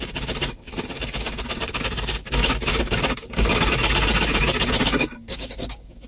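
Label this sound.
hand saw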